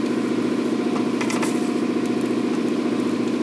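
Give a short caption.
Steady machine hum, like an electric motor or fan running at a constant speed, with a few faint clicks and taps over it.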